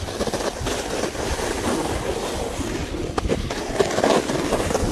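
A sledge sliding down a packed-snow run: a steady scraping rumble from the runners on the snow, with a few small knocks.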